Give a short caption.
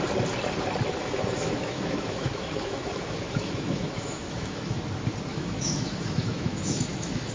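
Woodland field-recording ambience: a small bird's high chirping phrase, stepping down in pitch, repeats several times over a low background rumble.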